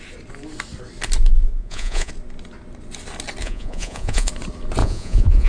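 Hands handling and sorting baseball trading cards: scattered light clicks, slides and rustles of card stock, with a couple of dull bumps on the table.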